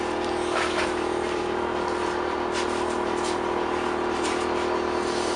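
A steady mechanical hum holding one constant tone, with a few light knocks as a white plastic bucket is picked up from the workbench.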